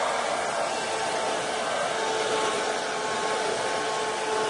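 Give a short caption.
Handheld electric hot-air dryer blowing steadily on wet alcohol ink, a rushing sound with a faint motor hum.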